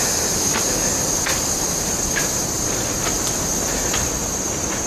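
A steady, high-pitched chorus of tropical forest insects, with a few faint scattered clicks of footsteps on the dirt trail.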